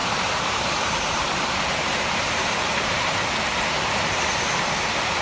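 Steady rush of a mountain stream running over rocks.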